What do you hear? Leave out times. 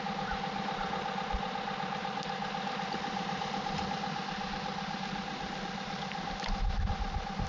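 Electric trolling motor running steadily: a constant mid-pitched whine over a low hum.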